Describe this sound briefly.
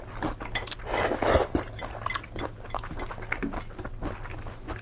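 A person eating oil pasta close to the microphone: chewing and slurping, with cutlery clinking on the dish.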